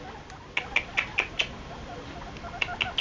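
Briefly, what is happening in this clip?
Young guinea pigs giving short, sharp squeaks.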